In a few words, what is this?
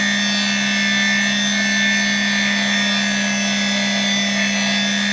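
lathe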